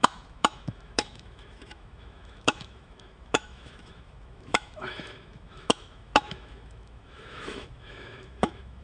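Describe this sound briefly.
Small hatchet chopping into a thin green sapling: about fifteen sharp, dry chops at an uneven pace, several coming in quick runs of three or four.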